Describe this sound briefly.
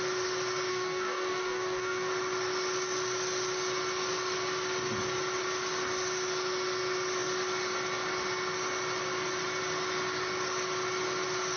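Dust-extraction vacuum running steadily, drawing air and sanding dust through the hose of a round pole-mounted drywall sander. It makes a steady hum over a constant rush of air.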